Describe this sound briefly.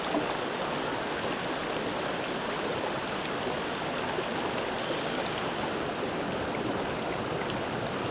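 Shallow stream running over stones in a riffle, a steady rushing of water.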